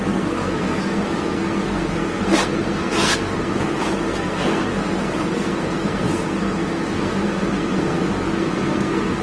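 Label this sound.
palette knife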